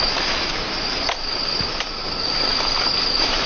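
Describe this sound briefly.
Pomelo-tree leaves and branches rustling as hands move through them and handle the fruit.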